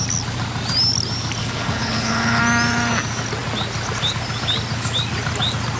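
A cow moos once, a single drawn-out call lasting just over a second, about one and a half seconds in.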